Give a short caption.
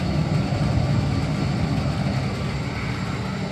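Twin-engine jet airliner taxiing with its engines at idle: a steady rumble with a faint high whine.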